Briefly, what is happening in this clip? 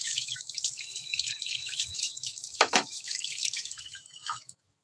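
Running water splashing onto a plastic washing-machine detergent drawer as it is rinsed, with several sharp knocks of the plastic being handled.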